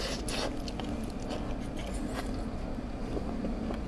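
Close-miked biting into and chewing a soft morsel of meat in chili sauce: a cluster of sharp mouth clicks about half a second in, then scattered smaller clicks, over a steady low rumble.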